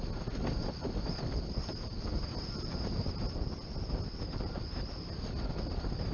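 Windsurf board planing over choppy water: wind buffeting the microphone and water rushing and slapping under the hull in a loud, steady rumble, with a constant high hiss above it.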